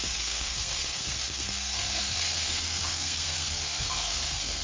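Diced potatoes frying in hot oil in a kadai, a steady sizzle with a spatula stirring and scraping against the pan.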